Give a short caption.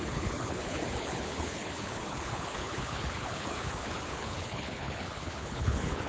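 Small mountain stream rushing over rocks, a steady full hiss of running water.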